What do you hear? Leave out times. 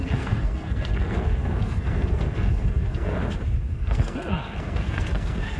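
Mountain bike riding fast down a dirt trail: wind rushing over the microphone, tyres rolling on dirt, and the bike rattling and knocking over bumps.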